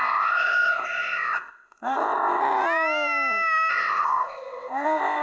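Domestic cat yowling: long drawn-out calls that bend up and down in pitch, three in a row with short breaks between.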